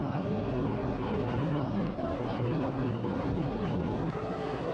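Royal Enfield Bullet's single-cylinder engine running at highway cruising speed, heavy wind on the microphone. About four seconds in, the wind noise drops a little and the engine's regular beat comes through more plainly.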